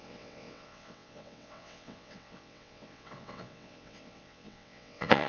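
A CVT drive belt being worked by hand off the clutch sheaves, the clutch held open by the belt-removal tool so the belt comes off slack: faint scraping and handling, then one sharp clunk near the end followed by a short rattle.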